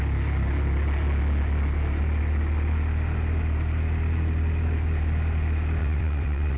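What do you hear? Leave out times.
Auto-rickshaw engine running loud and steady, heard from inside the cab while it drives.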